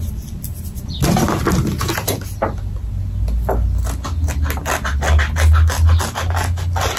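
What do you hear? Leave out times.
Scissors snipping through a laminated paper cutout, cutting by hand: a long run of small irregular clicks.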